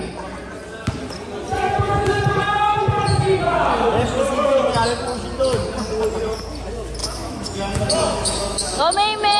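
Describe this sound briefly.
Basketball bouncing on a concrete court during play, with players and onlookers shouting and talking over it.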